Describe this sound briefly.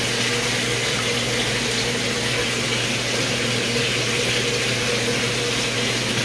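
Indoor pond's water circulation running: a steady rush of water over a low, even pump hum.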